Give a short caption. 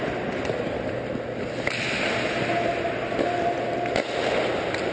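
Ice hockey play: skates scraping the ice and sticks and puck clacking, under a steady rink noise.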